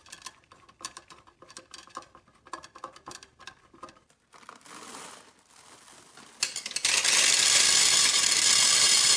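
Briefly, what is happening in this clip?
Small scattered metal clicks and taps.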